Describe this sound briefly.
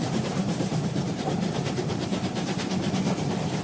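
Train running along the rails: a steady rumble with continuous clickety-clack of the wheels over the track.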